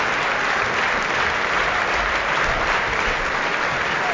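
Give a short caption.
Concert-hall audience applauding steadily.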